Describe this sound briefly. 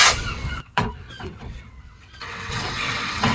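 Power drill driving a 22 mm hole cutter into the steel of a table saw blade.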